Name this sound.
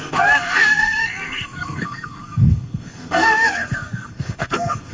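human voice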